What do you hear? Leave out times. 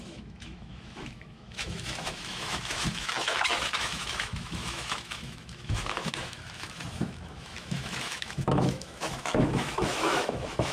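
Plastic bubble wrap rustling and crackling and a cardboard shipping box being handled while a laptop is packed, with sharper clicks and knocks in the last part.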